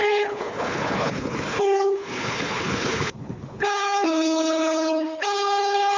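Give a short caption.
Two-tone horns of British diesel multiple-unit trains, including a Class 150 Sprinter and Class 185 units, sounding a series of short blasts that step between a higher and a lower note. Between the blasts comes the rumble of a train running through the station.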